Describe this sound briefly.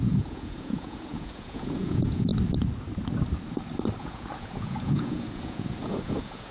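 Muffled underwater sloshing and rumble from shallow surf, heard through a camera held under water, with a few dull knocks.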